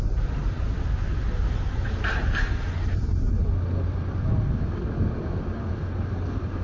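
City street ambience: a steady low traffic rumble, with a brief higher-pitched sound about two seconds in.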